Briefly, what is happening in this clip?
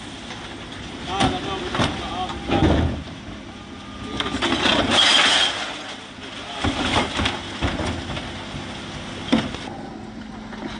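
Dennis Elite 6 refuse truck's electric Terberg OmniDEKA bin lift tipping black wheelie bins, with several bursts of glass bottles, tins and plastic clattering into the hopper over the truck's steady running.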